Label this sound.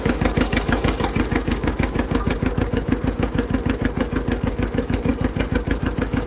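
tractor engine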